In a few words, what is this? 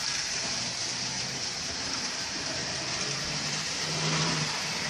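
model train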